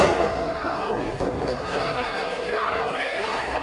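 A wrestler slamming down onto the wrestling ring's canvas: one loud impact right at the start that rings out briefly, followed by overlapping crowd voices and shouts.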